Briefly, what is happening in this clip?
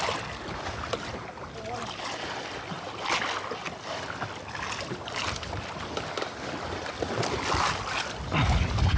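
Ambience aboard a small fishing boat at sea: scattered clicks and knocks over a steady noisy background.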